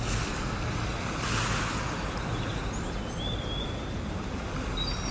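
Steady low rumbling noise with two whooshes swelling about a half and one and a half seconds in, and a few faint high chirps in the second half.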